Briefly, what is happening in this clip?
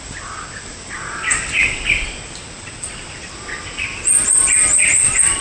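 Birds chirping.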